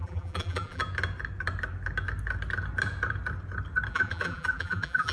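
Metal stirrer clinking rapidly and irregularly against a glass measuring cup while stirring flake into liquid plastisol, the glass ringing faintly with each knock.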